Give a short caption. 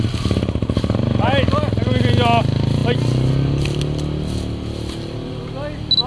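A trials motorcycle engine running.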